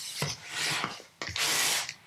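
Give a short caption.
Cardboard packaging of an Apple Pencil 2 box being handled: papery rustling and scraping as the inner tray slides out of its sleeve.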